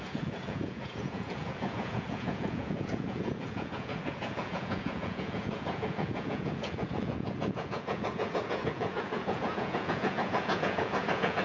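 Double-headed narrow-gauge steam train, one engine a QR AC16 class, working past with fast, rhythmic exhaust beats that grow louder as it comes closer.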